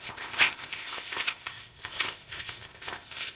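A folded sheet of printer paper being opened out by hand: irregular crinkling and rustling with sharp crackles as the creased flaps are pulled apart and flattened, the sharpest about half a second in.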